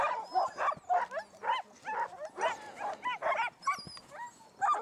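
A yard of sled dogs barking and yipping, many dogs at once, short overlapping calls several times a second.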